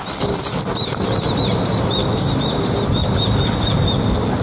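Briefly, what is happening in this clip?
A small bird calling.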